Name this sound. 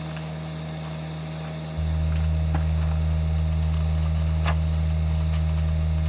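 electrical hum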